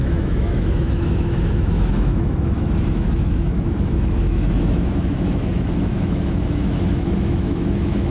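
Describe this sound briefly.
Steady low drone of the Eastern Dream ferry's engines, heard out on deck over a wash of sea and wind noise.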